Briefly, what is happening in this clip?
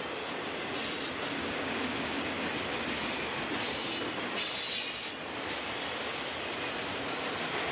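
Freight train's autorack cars rolling past close by: a steady rumble and clatter of steel wheels on the rails.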